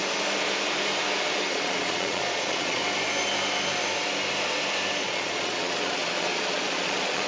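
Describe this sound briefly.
Table saw running steadily at full speed with a constant whine, just after spinning up.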